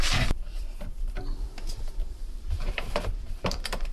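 Handling noise from a power strip and its cables being fitted under a desk: a short loud rustle at the start, then scattered light clicks and knocks of plastic and cable against the desk frame, with more of them near the end.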